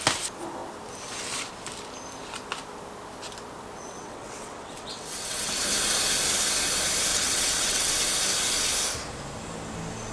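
Water running from a kitchen faucet, an even hiss lasting about three and a half seconds from about five and a half seconds in. Before it come faint rustling of plastic wrapping and a single sharp knock.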